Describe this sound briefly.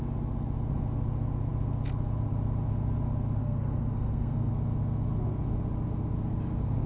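Diesel passenger train heard from inside the carriage while moving: a steady low engine drone over running rumble.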